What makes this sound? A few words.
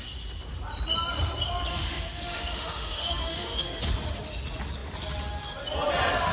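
ball bouncing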